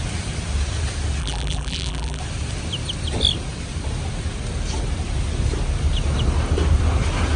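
Young chicken peeping: short high cheeps in clusters of two or three, every second or two, over a low steady rumble.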